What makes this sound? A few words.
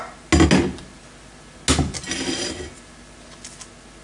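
aluminium foil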